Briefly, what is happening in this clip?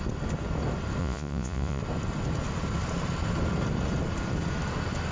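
Motorcycle running at steady riding speed, with wind rumbling on the microphone.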